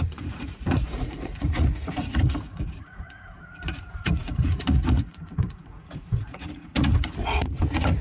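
Wire cutters snipping the wires of an old boat exhaust blower, with clicks and rustling as the wires and ribbed ducting hoses are handled. A louder rustle and clatter comes about six and a half seconds in as the blower is worked loose.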